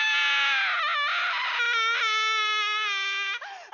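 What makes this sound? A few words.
scream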